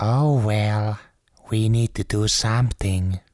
Speech > Solo speech
oh well we need to do something
calm, human, male, man, voice